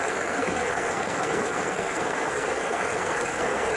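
Steady sound of flowing river water, an even rush without breaks.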